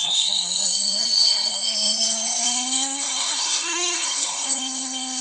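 Electric motor of a Joysway US-1 RC speedboat spinning up out of the water, its whine rising in pitch as the throttle opens, peaking about three and a half seconds in, then dropping back to a steady, lower whine near the end.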